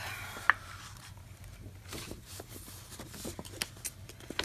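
Soft paper rustles and light taps as a large paper rulebook is handled and its pages are turned, with one sharper tap under a second in.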